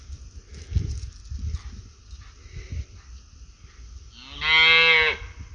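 A cow gives one loud moo, about a second long, some four seconds in; the man calls it a funny bark.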